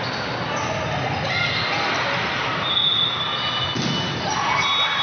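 Indoor volleyball rally echoing in a large gym: the ball being struck, shoes squeaking on the court and players calling out, with a sharp ball hit about three and a half seconds in as an attack meets the block at the net.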